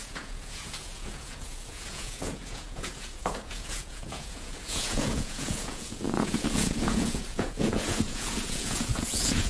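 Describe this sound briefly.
Hands rubbing and pressing over clothing during a dry massage: uneven fabric rustling and brushing, with sheet and clothing shifting on the massage table.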